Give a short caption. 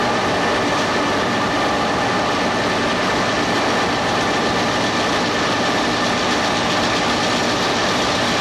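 Diesel-electric locomotives, Victorian Railways T class, running close by as they pull slowly past, with a steady loud engine drone.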